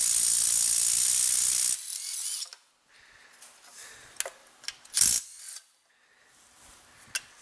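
Small cordless power tool running steadily for about two seconds as it spins a bolt on the front of a Toyota 2JZ engine, then easing off. A few separate clicks and knocks from the tool and parts follow, the loudest about four and a half seconds in.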